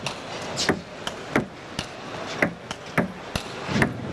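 Table tennis rally: the celluloid ball clicking off the players' bats and bouncing on the table, a sharp tick every half second or so, in the echo of a large hall.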